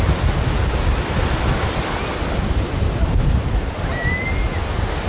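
Rough sea surf breaking and washing in, with strong wind buffeting the microphone in a low rumble. A short, high call rises and holds briefly about four seconds in.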